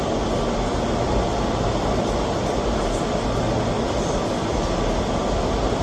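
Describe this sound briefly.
Indoor skydiving vertical wind tunnel running at flying speed: a steady, even rush of air and fan noise, heaviest in the low end.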